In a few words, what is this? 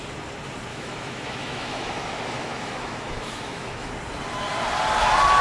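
audience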